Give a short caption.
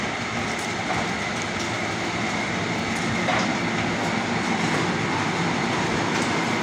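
A row of electric-motor-driven palm kernel oil expellers running together.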